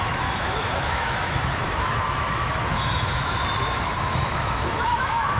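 Steady, echoing din of a volleyball tournament hall: balls being struck and bouncing, over a background of crowd noise.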